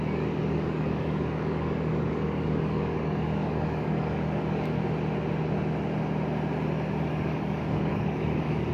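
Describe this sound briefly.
Diesel engine of a Tata Hitachi EX200LC crawler excavator running steadily.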